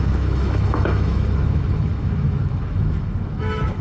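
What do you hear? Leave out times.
Cardboard phone box being opened on a glass tabletop.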